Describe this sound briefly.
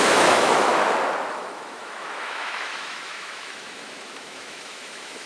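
Small sea waves breaking and washing up a pebble beach.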